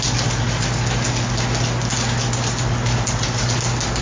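Light rain pattering in the background: a soft, irregular crackle of drops, over a steady low hum.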